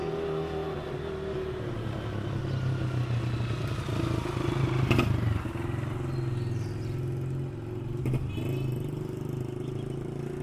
Praça do Landufo Alves Cruz das Almas, BA, Brasil - Pracinha em Frente ao Colegio Landufo Alves
Captação feita com base da disciplina de Som da Docente Marina Mapurunga, professora da Universidade Federal do Recôncavo da Bahia, Campus Centro de Artes Humanidades e Letras. Curso Cinema & Audiovisual. CAPTAÇÃO FOI FEITA COM UM PCM DR 50, na praça do Landufo Alves, com um barulho de um lava jato. EM CRUZ DAS ALMAS-BAHIA